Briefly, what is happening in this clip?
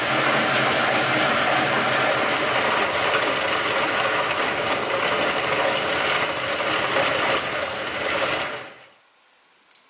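A belt grinder runs steadily.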